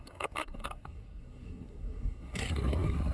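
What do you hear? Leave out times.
Wind rushing over the microphone of a camera riding on a moving bicycle, heavy and steady at riding speed.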